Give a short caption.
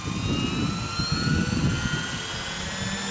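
Radio-controlled scale Bell 222 model helicopter (Hirobo Sceadu mechanics) spooling up from a standstill.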